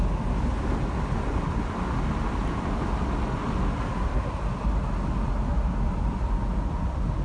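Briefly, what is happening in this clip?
Inside the cab of a Ford F-350 with the 6.7 L Powerstroke turbo-diesel V8, cruising at about 60 mph: a steady, loud rumble of engine, tyre and road noise.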